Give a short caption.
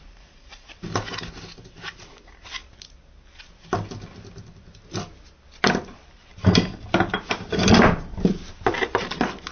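Parts of a dismantled electric water pump being handled and pried apart by hand and with a tool: irregular knocks, clicks and rattles of hard plastic and metal.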